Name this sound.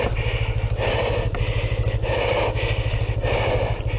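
dirt bike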